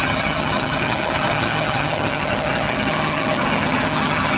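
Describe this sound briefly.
BharatBenz tanker truck's diesel engine running as it reverses.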